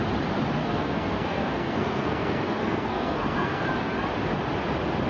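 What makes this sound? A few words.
surf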